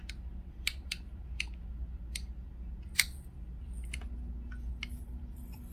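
Ruifeiya NR-200 glow-plug model engine turned over slowly by hand, giving sharp, uneven clicks about two a second. The owner calls them pretty awful clicking noises and takes them for the sign of a defective engine.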